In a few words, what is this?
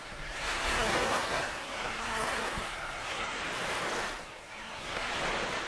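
lake waves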